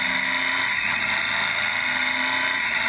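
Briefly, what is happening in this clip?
Motorcycle running down a steep mountain road, heard from a camera on the bike with wind noise.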